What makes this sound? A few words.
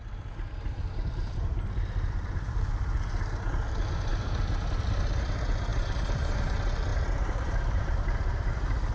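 tractor engine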